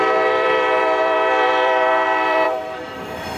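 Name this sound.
locomotive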